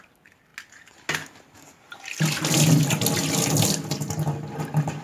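A steady rush of running water, such as a tap running, starts about two seconds in after a nearly quiet start broken by one light knock.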